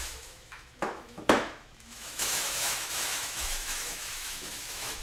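Cards and their plastic or paper packaging being handled: two short knocks, then a steady rustle for about three seconds.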